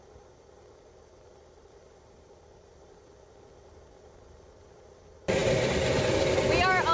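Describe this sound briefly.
Grain bin unloading auger running while it pours corn into a grain trailer: a steady, fairly quiet mechanical hum.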